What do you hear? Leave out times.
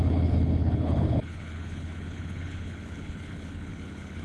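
Cruiser motorcycle's V-twin engine running steadily under way.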